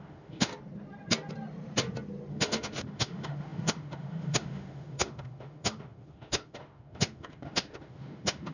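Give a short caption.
Hammer striking a handled chisel that is cutting through an iron sheet.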